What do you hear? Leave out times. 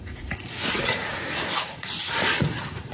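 Handling noise.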